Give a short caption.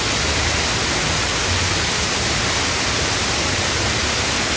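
Small waterfall: water spilling over a rock ledge and splashing into a foaming pool below, a steady, even rush.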